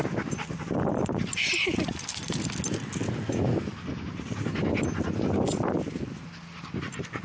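Dog panting close to the microphone, with scattered small clicks.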